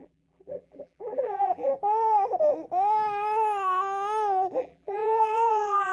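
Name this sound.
baby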